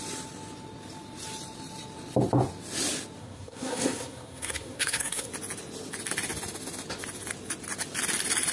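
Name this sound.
carving gouge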